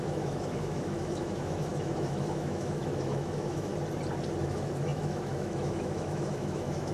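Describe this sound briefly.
Aquarium sponge filter bubbling: a steady stream of air bubbles rising and breaking at the water surface, with a low steady hum underneath.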